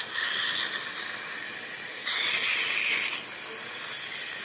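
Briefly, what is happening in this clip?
Dental suction hissing steadily in the patient's mouth during tartar removal.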